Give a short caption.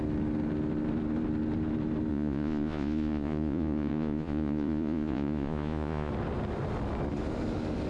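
Kuba Black Cat motorcycle engine running at a steady cruising pitch, with wind noise on the microphone.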